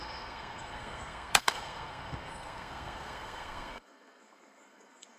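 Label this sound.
air rifle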